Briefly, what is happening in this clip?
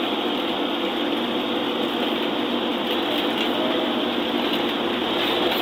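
Steady cabin noise inside a bus cruising at speed: road and tyre rumble with the engine's even hum, unchanging throughout.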